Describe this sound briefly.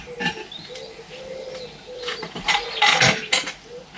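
Small birds chirping on and off, broken by a few sharp knocks.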